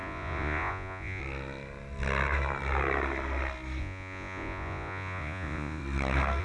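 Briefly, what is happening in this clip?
SAB Goblin 700 electric RC helicopter in flight: a steady whine of the motor and rotor, its pitch gliding up and down as it manoeuvres.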